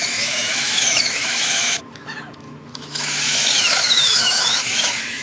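Cordless drill running into a wooden fence post and board, its motor whining under load in two runs: one of about two seconds, then a second starting about two and a half seconds in after a short pause.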